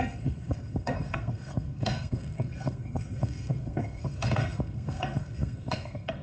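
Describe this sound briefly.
Wooden spatula stirring and scraping dry biscuit crumbs with butter in a steel pan, in irregular scrapes and taps on the metal, over a faint steady sizzle.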